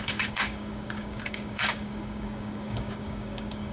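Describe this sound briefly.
Typing on a computer keyboard to enter a Wi-Fi password.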